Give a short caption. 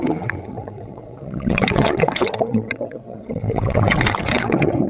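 Scuba regulator exhaust underwater.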